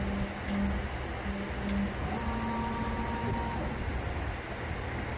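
Prusa XL 3D printer's stepper motors whining as the print head makes a series of short moves: a low hum that starts and stops several times, then holds for about a second and a half while a higher tone sounds above it, over a steady background hum.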